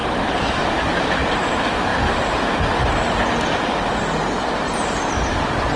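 Distant train running away down the line: a steady rumble of wheels on rail, with a few low thumps about two seconds in and again near the end.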